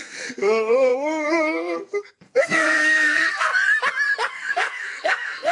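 Loud laughter: a wavering, pitched laugh for about two seconds, then after a brief break a shrill burst followed by a quick run of short rising laugh pulses.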